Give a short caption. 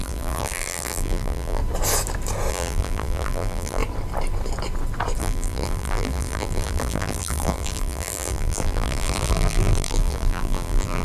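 Close-miked eating sounds from a person chewing rice, meat and crunchy raw cucumber: steady chewing and crunching broken by scattered sharp clicks and smacks.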